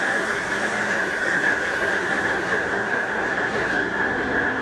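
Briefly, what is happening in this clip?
A New York subway D train of R68 cars running through the station without stopping: a loud, steady rush of steel wheels on rail.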